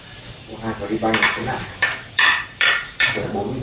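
A few sharp, light metallic clicks and clinks in the second half, the loudest about two and a half seconds in, each dying away quickly.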